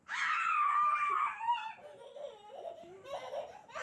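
A young child's high-pitched squeal of laughter, starting about a quarter second in and lasting over a second, then quieter, lower laughing.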